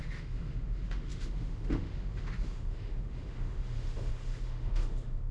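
Elevator car running: a steady low rumble and hum, with a few light clicks and knocks over it.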